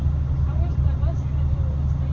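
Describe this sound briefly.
International DT466E diesel engine of an IC CE300 school bus heard from the driver's seat while the bus pulls away and drives on, its pitch rising and falling in steps several times.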